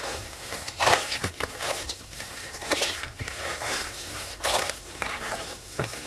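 Gloved hand kneading a mashed bulgur and potato mixture in a plastic bowl: irregular squishing, crinkling strokes, about one or two a second.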